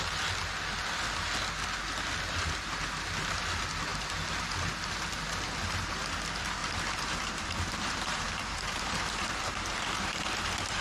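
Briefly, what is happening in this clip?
HO-scale model trains running on sectional track: a dense, rapid clicking of wheels over the rail joints.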